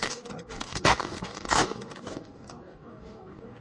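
Foil wrapper of a 2013 Bowman Chrome baseball card pack being torn open and crinkled by hand, with the loudest crinkles about a second in and again just before two seconds. The crinkling stops about halfway through.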